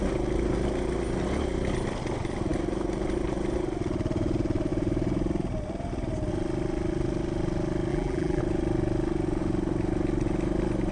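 Single-cylinder dual-sport motorcycle engine running steadily under way, with a brief dip in the engine note about five and a half seconds in.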